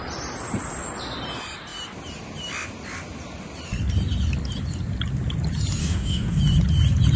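Forest ambience with small birds chirping. About three and a half seconds in, the steady, deep rush of a mountain stream cascading over rocks comes in, louder, with the birds still chirping above it.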